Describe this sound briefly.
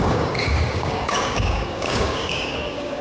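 Badminton doubles rally: a string of sharp racket strikes on the shuttlecock, with short high squeaks of shoes on the court floor between them, echoing in the hall.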